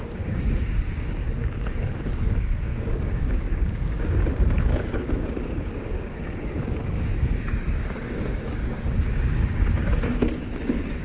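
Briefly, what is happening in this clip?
A YT Jeffsy full-suspension mountain bike ridden over a dirt and rock trail: a steady rolling rumble from the knobby tyres, broken by frequent short clatters and knocks as the bike rattles over rough ground.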